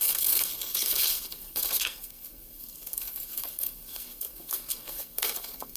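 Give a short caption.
Scissors snipping through folded colored paper.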